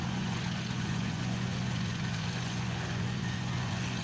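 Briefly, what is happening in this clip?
Helicopter running on the ground with its main rotor turning: a loud, steady engine and rotor drone that holds even throughout.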